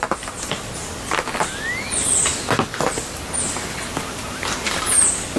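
Light, irregular rustles and clicks in dry leaf litter, with a few faint high chirps and a short rising whistle about two seconds in.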